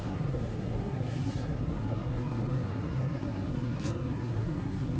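Claas tractor engine and PTO-driven Özen İş forage chopper running together under load through damp hay, a steady low drone heard from inside the tractor cab. A faint steady whine sits over it, and there is a brief tick about four seconds in.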